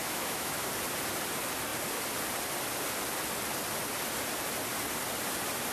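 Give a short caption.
Steady rush of falling water from a waterfall on a mountain creek.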